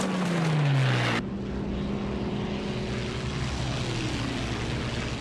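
Film sound of WWII P-51 Mustang propeller fighters: an engine passes with its pitch falling while rapid machine-gun fire crackles over it. After a cut about a second in, a steady propeller-engine drone follows.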